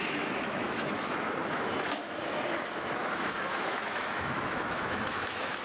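Ice hockey play: skate blades scraping and carving the ice in a steady scratchy hiss, with a clack of sticks at the faceoff near the start and a sharper, louder knock about one and a half seconds in.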